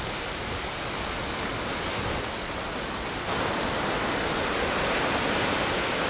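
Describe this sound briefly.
Sea surf breaking and washing up a sandy beach: a steady rushing hiss of waves.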